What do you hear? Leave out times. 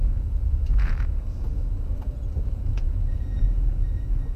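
Low, steady rumble of a car's engine and road noise heard inside the cabin.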